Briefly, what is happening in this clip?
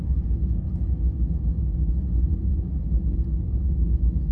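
Airbus A320 cabin noise heard from a window seat: a steady low rumble of the engines and airflow with a constant hum.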